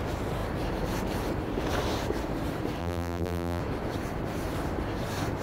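Soft, irregular scuffs and rubbing from someone walking on asphalt while carrying the recording phone, over a steady low outdoor hum.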